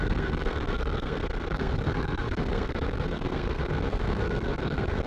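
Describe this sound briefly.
A 150 cc underbone motorcycle running at speed under throttle, with heavy wind rush on the microphone.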